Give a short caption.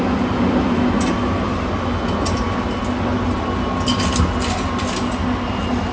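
Change coins clinking down into the coin-return tray of a shower-card vending machine, in a few quick bursts.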